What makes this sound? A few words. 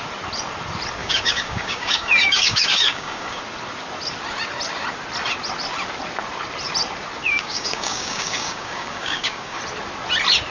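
parakeet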